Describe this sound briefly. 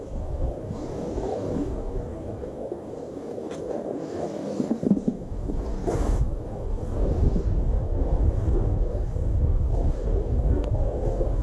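Wind buffeting the microphone over a steady wash of sea waves.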